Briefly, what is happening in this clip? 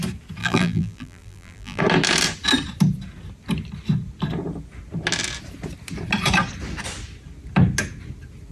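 Irregular metal clicks, clinks and knocks as clevis pins and cotter pins are worked out of the mounting brackets of a bed's electric linear actuators on an aluminium frame.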